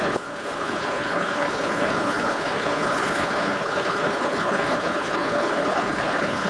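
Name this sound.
machine hum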